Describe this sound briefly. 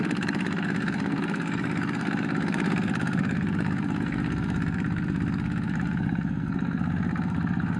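Single-cylinder diesel engine of a two-wheel walk-behind tractor running under load as it drags a loaded trailer through deep mud.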